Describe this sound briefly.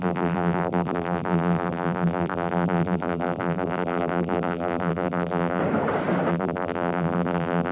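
A CC-50 Mallet steam locomotive working hard past with a passenger train: fast, dense exhaust chuffing.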